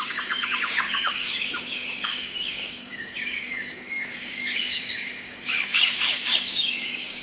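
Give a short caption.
A dense chorus of many songbirds chirping and singing without pause, over a steady high-pitched drone.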